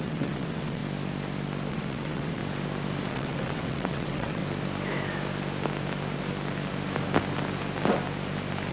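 Steady hiss and low hum of an old film soundtrack, with a few scattered clicks and crackles, most of them near the end.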